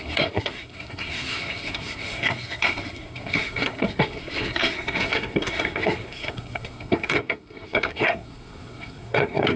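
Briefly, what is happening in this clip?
Hard plastic trays of a Stampin' Up Color Caddy rubbing and clicking against each other as the top tray is turned and pressed down to seat on the notches of the tray below. A run of scrapes and sharp clicks.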